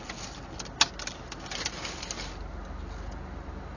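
Steady low rumble of a car's engine idling, heard inside the cabin with the heater running. A light crinkle of the paper wrapper in the first half, and one sharp click about a second in.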